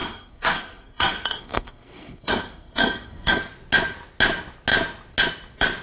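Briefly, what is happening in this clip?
Blacksmith's hammer striking a red-hot steel bar on the anvil face while forging a square corner.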